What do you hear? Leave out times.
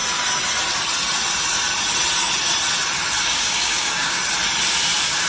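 Automatic in-line PCB depaneling router running: a steady, even hiss of machine noise with a faint high whine, no breaks or distinct strokes.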